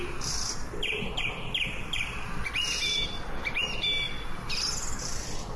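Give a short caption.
A chorus of wild birds chirping and calling.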